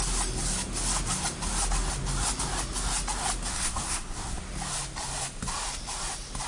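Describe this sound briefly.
Flat paintbrush spreading a coat of Mod Podge glue across a stretched canvas in quick back-and-forth strokes.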